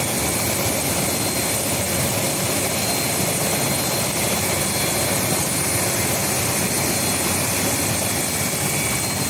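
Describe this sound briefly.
Light turbine helicopter running on the ground with its rotor turning. A steady engine and rotor noise with a constant high turbine whine.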